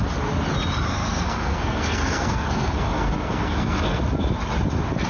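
Road traffic noise from a busy main road: a steady low rumble of passing vehicles.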